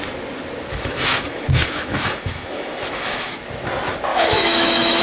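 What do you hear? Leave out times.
Bandsaw running and cutting a small piece of wood.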